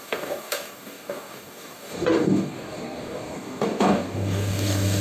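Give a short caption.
Potato wedges cooking in a nonstick frying pan.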